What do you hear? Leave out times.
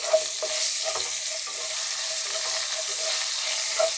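Bitter gourd slices sizzling as they fry in hot oil in a nonstick kadai, with a wooden spatula stirring them and knocking against the pan many times.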